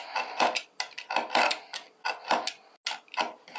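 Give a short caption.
Utility knife cutting through thin wooden popsicle sticks on a wooden cutting board: a long, irregular run of sharp clicks and knocks.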